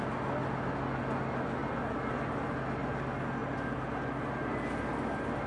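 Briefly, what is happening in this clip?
Freight train of auto-rack cars rolling slowly past: a steady rumble of wheels on rail, with faint thin high tones above it.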